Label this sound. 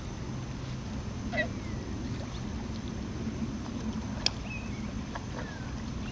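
bird calls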